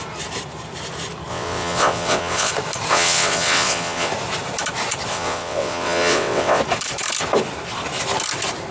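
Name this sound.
hand tools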